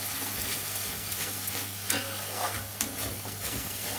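Spice paste frying in oil in a steel kadai: a steady sizzle, with the steel spatula scraping and stirring against the pan every second or so.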